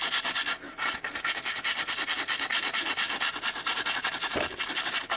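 Stiff nylon-bristled brush scrubbing gun cleaner into the pressed checkering of a walnut rifle stock, working out leftover paint and stripper. It makes rapid back-and-forth scratchy strokes, with a short break about half a second in and one light knock about four and a half seconds in.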